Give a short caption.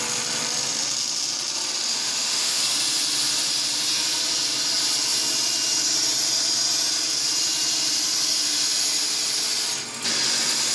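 Shop Fox W1729 band saw running and cutting a yellow cedar plank along a paddle outline, a steady high-pitched whine of blade through wood.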